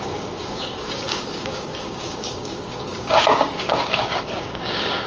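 Kitchen knife slicing a cooked tomahawk steak off the bone on a wooden cutting board, a fork holding the bone. Faint at first, then from about three seconds in a few short scrapes and clicks of the blade against bone and board.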